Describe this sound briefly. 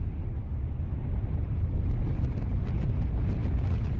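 Implosion demolition of a high-rise building played in reverse: a steady low rumble of collapse and billowing debris.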